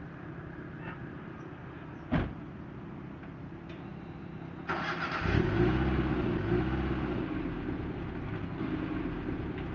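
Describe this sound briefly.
Car engine and road noise.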